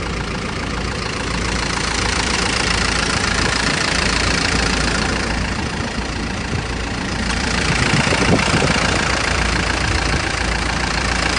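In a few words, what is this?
diesel engine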